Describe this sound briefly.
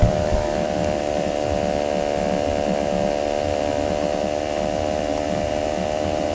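Steady electrical hum: a constant buzz of many evenly spaced tones.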